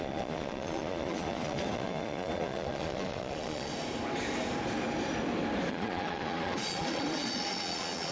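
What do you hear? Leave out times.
Freight trains passing at close range: continuous rolling noise of wagons on the track, with high-pitched wheel squeal coming and going.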